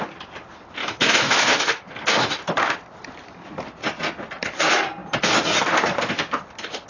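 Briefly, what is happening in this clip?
Hand socket ratchet clicking in short bursts of rapid clicks, with pauses between strokes, as bolts are backed out.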